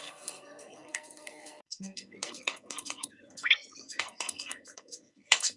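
Kitchen knife slicing button mushrooms on a plastic chopping board: a run of quiet, irregular clicks and taps as the blade meets the board.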